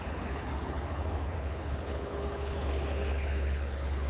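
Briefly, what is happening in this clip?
Road traffic on a city street: cars and vans passing one after another, each swelling and fading as it goes by, over a steady low rumble.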